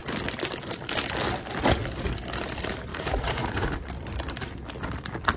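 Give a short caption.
Clear plastic zip-top freezer bag crinkling and crackling in the hands as ground beef is squeezed and peeled out of it.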